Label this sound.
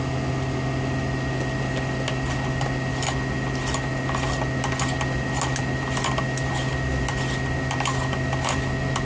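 high-voltage arc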